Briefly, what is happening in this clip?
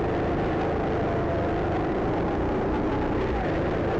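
Go-kart engine running hard, loud and close from the driver's seat, its pitch dropping and climbing again as the kart slows into corners and accelerates out of them.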